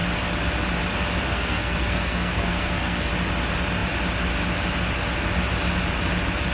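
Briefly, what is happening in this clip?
Steady room tone: an even hiss with a low hum, unchanging throughout, with no distinct events.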